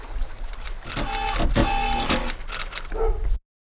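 Water splashing and churning in a lake, with wind rumbling on the microphone. The sound cuts off suddenly near the end.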